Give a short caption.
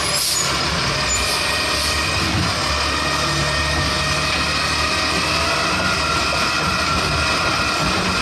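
Automated side-loading garbage truck working carts at the curb.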